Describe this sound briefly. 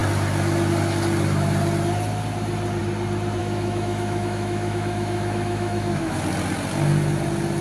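Massey Ferguson 254 DI tractor's diesel engine running steadily under load as it pulls a disc implement on cage wheels through a flooded paddy.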